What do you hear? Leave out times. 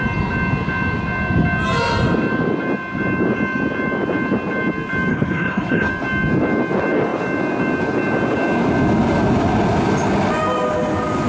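Comeng electric suburban trains at a level crossing. One train pulls away with a slowly rising motor whine over the rumble of its wheels.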